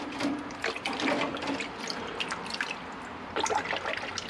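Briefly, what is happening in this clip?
Hands sloshing and splashing through the cleaning solution in a stainless steel ultrasonic cleaner tank, with drips and frequent small clinks of metal carburettor parts as they are lifted out.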